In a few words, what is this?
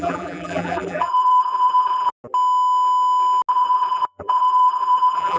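censor bleep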